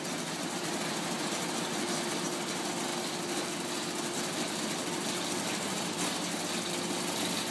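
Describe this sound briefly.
ABM240 K-span arch-building machine, a hydraulic roll-forming machine, running with a loud, steady mechanical drone.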